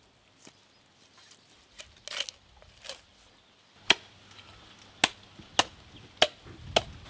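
A knife chopping into a large trevally: six sharp strikes, about half a second to a second apart, begin about halfway through, after a few brief scraping sounds.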